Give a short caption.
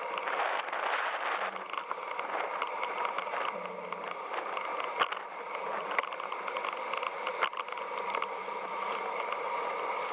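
Riding noise picked up by a camera mounted on a moving road bike: a steady rush of tyres on asphalt and passing air, with small clicks and rattles from bumps in the road.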